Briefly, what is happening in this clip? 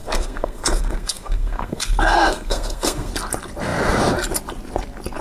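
Close-up mouth sounds of eating spicy noodle soup.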